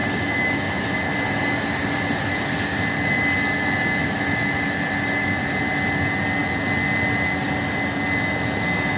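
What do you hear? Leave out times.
Steady, unbroken hum of a city at night: an even roar of distant traffic and machinery, with a faint high whine held throughout.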